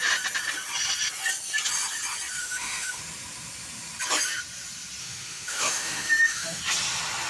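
Metal engine parts and hand tools being worked during an engine service: scattered clicks and knocks with a few short, high squeaks over a steady hiss. The loudest knocks come a bit over three and a half seconds in and again around five and a half seconds in.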